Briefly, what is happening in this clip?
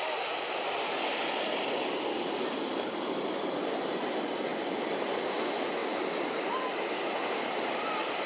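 Steady outdoor background noise of a beach crowd's murmur mixed with surf, with a few faint, brief, high chirps now and then.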